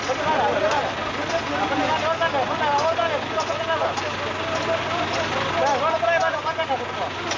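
Men talking over the steady hum of an idling truck engine, with repeated sharp strikes of a long-handled pick digging into packed earth and broken bricks.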